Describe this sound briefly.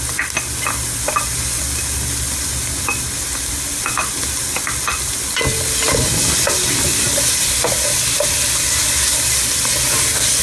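Chopped garlic sizzling in melted butter in a stainless steel pot with a steady hiss while it is stirred. The spoon knocks and scrapes against the pot, making many sharp clicks.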